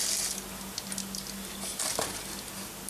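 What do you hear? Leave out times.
Bubble wrap crinkling and rustling as a phone display is pulled out of it by hand.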